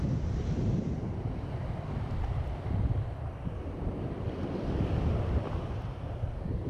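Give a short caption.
Small surf breaking and washing up a sandy beach, swelling and fading with each wave, under heavy wind buffeting on the microphone.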